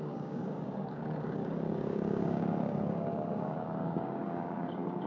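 Motorbike and scooter engines running as they ride past, one engine rising in pitch and loudest about two to three seconds in.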